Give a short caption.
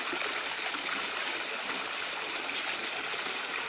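Steady rushing of running water, its level dropping and rising a few times.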